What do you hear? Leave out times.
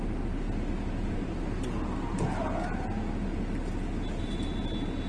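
Steady engine and road noise of a car driving.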